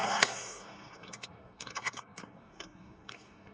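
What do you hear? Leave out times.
A run of light clicks and taps.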